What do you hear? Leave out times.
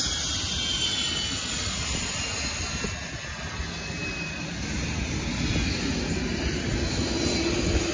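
Jet trainers, among them Aero L-39 Albatros, taxiing past with a steady turbine whine over a loud rush of engine noise. The whine slides down in pitch a few times as jets go by.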